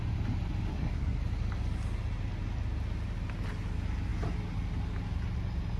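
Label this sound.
truck engine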